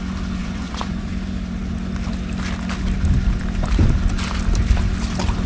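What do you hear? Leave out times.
Pickup truck engine running steadily, a low even hum.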